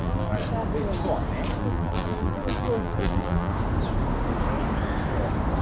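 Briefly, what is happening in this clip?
City street ambience: traffic running along the avenue and passers-by talking.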